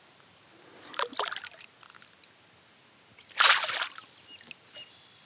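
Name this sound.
water splash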